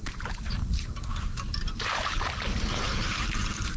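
Shallow pond water splashing and sloshing, denser from about two seconds in, over a steady low rumble of wind on the microphone.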